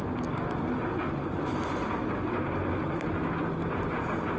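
Wild Eagle wing coaster train climbing its chain lift hill: a steady mechanical hum and rush of noise, with a few scattered sharp clicks.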